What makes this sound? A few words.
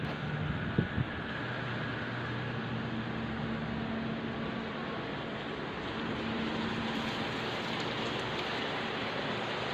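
background noise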